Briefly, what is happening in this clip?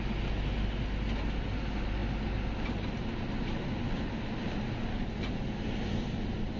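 Unladen truck's diesel engine running steadily with road noise, heard from inside the cab as it drives along.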